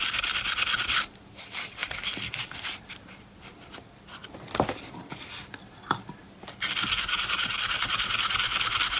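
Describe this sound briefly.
A small brush scrubbing the drive motor of a Sony Walkman cassette mechanism.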